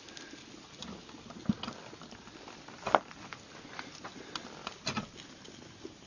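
Breakfast cooking on a Kelly kettle: light, scattered crackling and sizzling, with a few sharper clicks.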